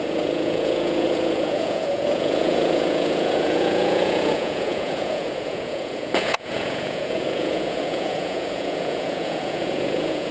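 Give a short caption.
Indoor rental go-kart engine running, heard from a camera mounted on the kart, its pitch repeatedly rising and falling as it accelerates and eases off around the corners.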